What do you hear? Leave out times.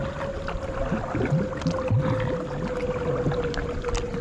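Paddle strokes on calm water.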